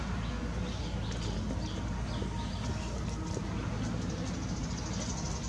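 Young chicks peeping faintly, a scatter of short high chirps.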